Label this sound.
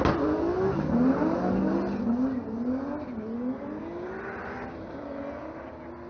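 car engine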